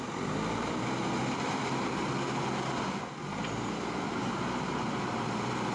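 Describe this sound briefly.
JCB 3DX backhoe loader's diesel engine running hard as the front bucket pushes and levels soil, its pitch rising and falling with the load. It is broken by a few short dips in loudness.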